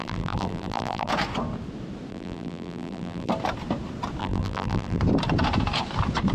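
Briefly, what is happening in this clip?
Thin sheet-metal flashing being handled and pushed into place behind a wooden fascia board: irregular crinkles, taps and scrapes of metal against wood.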